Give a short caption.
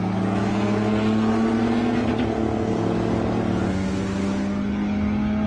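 A drag-racing car's engine at full throttle on a launch and run down the strip.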